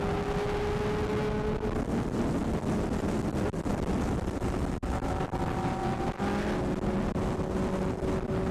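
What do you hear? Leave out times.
Motorcycle engine droning at highway cruising speed under heavy wind rush on the microphone.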